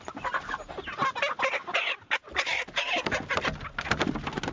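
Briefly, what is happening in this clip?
A flock of Cornish Cross meat chickens clucking and squawking steadily as they are caught and handled, with frequent wing flaps and brief clatters.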